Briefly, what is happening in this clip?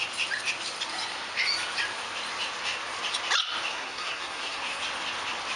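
Poodles barking.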